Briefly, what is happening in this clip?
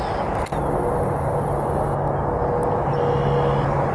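Steady jet engine noise from aircraft moving around the airport, an even low rumble with a faint hum.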